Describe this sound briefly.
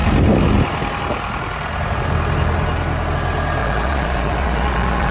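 Case 580L backhoe loader's four-cylinder diesel engine idling steadily.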